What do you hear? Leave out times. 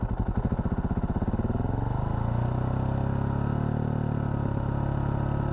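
Husqvarna 701's single-cylinder four-stroke engine, breathing through a Wings exhaust with its large baffle fitted, idling with a steady beat.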